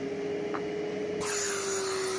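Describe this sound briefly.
Festool dust extractor running through its hose and suction cup: a steady motor whine with rushing air.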